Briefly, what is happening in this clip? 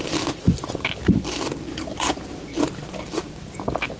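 Bites into crisp bilimbi (kamias) fruit.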